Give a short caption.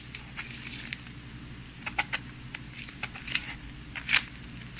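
Scattered light clicks and taps from handling food and utensils during kitchen preparation, over a faint steady low hum.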